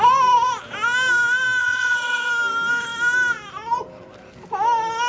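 Infant crying: a short cry, then one long held wail of about three seconds, and another short cry near the end.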